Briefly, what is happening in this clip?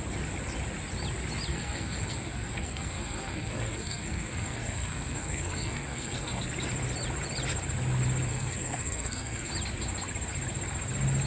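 Rural outdoor ambience: a steady high-pitched insect drone.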